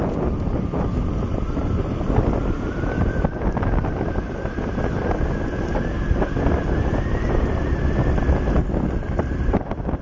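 Wind buffeting the microphone of a moving motorcycle, over the rumble of its engine and road noise, with a thin steady whine that slowly rises in pitch through the first half.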